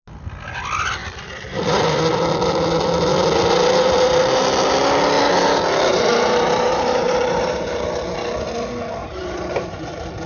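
Small nitro RC car engine running at high revs, a raspy buzz holding a fairly steady pitch, with a brief rise about half a second in; it cuts off suddenly near the end.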